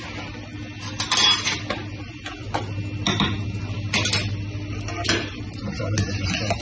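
Metal kitchen utensils clinking and scraping against stainless steel pans: a spoon in the frying pan and a wire skimmer in the gnocchi pot, with several sharp clinks. A steady low hum runs underneath.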